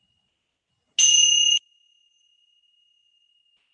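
A single bright, high, bell-like chime about a second in, lasting about half a second and cutting off abruptly, with only a faint trace of its ring after.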